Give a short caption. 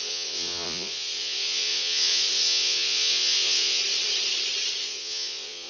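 Butter sizzling in an enamelled cast-iron Dutch oven.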